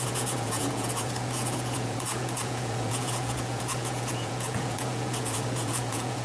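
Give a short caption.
Graphite pencil sketching on sketchbook paper: quick, irregular scratchy strokes, with a steady low hum underneath.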